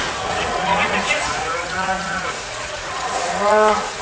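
Bull mooing three times, short level-pitched calls about a second apart, the last the loudest.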